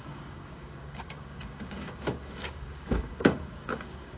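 A few sharp knocks and clicks, spread over a couple of seconds, over a low steady hum.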